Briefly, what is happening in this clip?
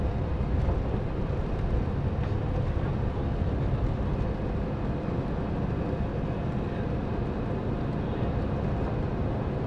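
Steady, even drone inside a jet airliner's cabin: engine and airflow noise, heaviest in the low range, with a few faint steady tones.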